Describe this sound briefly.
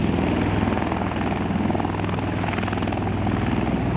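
Loud, steady rotor and turbine noise from Marine Corps military aircraft: an MV-22 Osprey tiltrotor running on the ground, and a CH-53 heavy-lift helicopter hovering. The sound changes abruptly at a few cuts.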